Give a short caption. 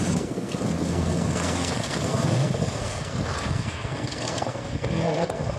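A BMW E30 rally car's engine revving hard, its pitch climbing and dropping several times through gear changes as it drives through a gravel corner.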